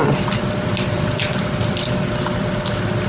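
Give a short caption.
A person chewing a mouthful of soft corn-masa tamale, with wet mouth sounds and small scattered clicks.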